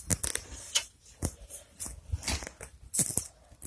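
Hands scraping and scooping loose sand: a run of faint, irregular scrapes and crunches.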